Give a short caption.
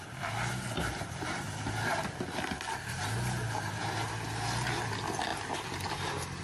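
Pickup truck engine working at low speed as it crawls over rock, the drone swelling and easing with the throttle.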